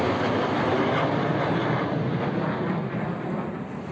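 Jet engine roar of a formation of military fighter jets passing low overhead, a steady rushing noise that slowly fades as they fly away.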